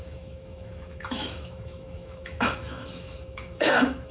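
A woman coughing: two small coughs, then a loud one near the end.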